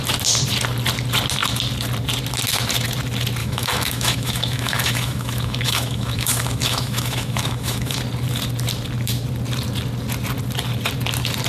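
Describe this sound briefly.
Thick beige slime studded with foam beads and chunky chips being squeezed, stretched and folded by hand: irregular wet clicks, pops and crackles.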